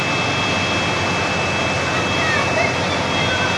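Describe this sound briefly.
Fire truck's aerial ladder engine and hydraulics running to work the platform: a steady drone with a high, even whine.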